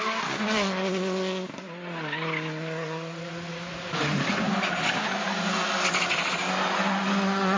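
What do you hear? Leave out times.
Turbocharged 1.6-litre four-cylinder R5 rally cars, among them a Hyundai i20 R5 and a Citroën DS3 R5, one after another at full attack through tight corners. The engines rev up and drop back through quick gear changes, with tyres squealing at times. The sound jumps abruptly from one car to the next several times.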